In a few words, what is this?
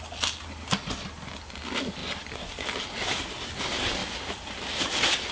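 tearing herbs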